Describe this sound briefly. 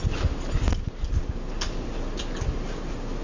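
A pet dog making small sounds, with scattered clicks of a fork on a plate and food tray.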